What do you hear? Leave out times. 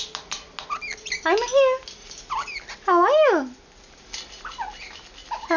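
Blue-headed pionus parrot calling.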